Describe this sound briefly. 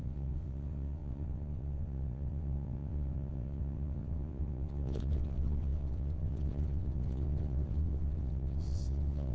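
Ford Mustang driving on a dirt road, heard from inside the cabin: a steady engine note over constant tyre and road rumble, with scattered small clicks and rattles.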